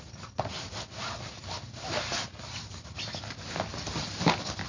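Rustling and rubbing of a fabric backpack being handled and lifted, with a few soft knocks.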